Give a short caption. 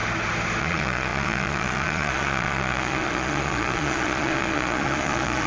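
John Deere 4450 tractor's six-cylinder diesel running steadily under load, driving a John Deere 3970 forage chopper as it picks up and chops hay, with a constant whir from the chopper.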